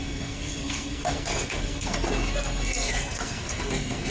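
A steel spoon clinking and scraping against steel bowls and a stainless-steel counter, in irregular sharp clinks, the loudest about a second in.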